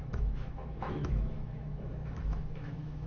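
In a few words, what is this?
computer keyboard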